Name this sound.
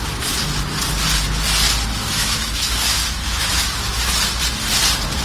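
footsteps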